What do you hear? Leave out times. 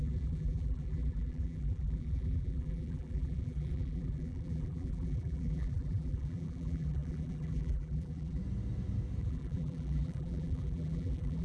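Cabin sound of a McDonnell Douglas MD-88 at takeoff, with its rear-mounted Pratt & Whitney JT8D turbofans at high power: a loud, steady rumble with a droning hum, running from the takeoff roll through lift-off into the climb.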